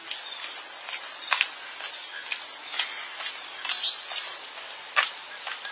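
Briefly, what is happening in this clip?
Rural outdoor ambience: insects trilling in a high pulsing buzz.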